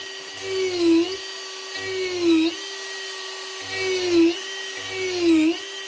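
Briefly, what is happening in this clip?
Dremel rotary tool running at high speed as it carves wood.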